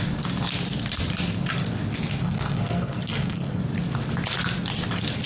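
Raw chicken being pulled and broken apart by hand: faint wet squelching of skin and flesh with a few small sharp cracks as the breast is broken away from the backbone.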